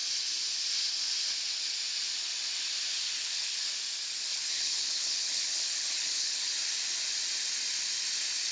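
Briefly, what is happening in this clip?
ToolMania Cut 60 plasma cutter's torch cutting a 3 mm aluminium plate at 35 amps with about 5 bar of air: a loud, steady hiss.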